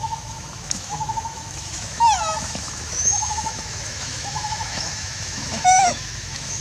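Repeated short warbling animal calls, about one a second, with a few higher calls that slide steeply down in pitch and a louder harsh call about five and a half seconds in.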